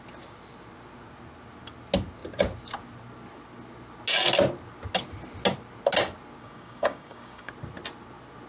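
Small clicks and taps of a soldering iron and hand tools against the eyelet board and chassis of a vintage tube amp while resistor leads are desoldered, with one brief louder scrape about four seconds in.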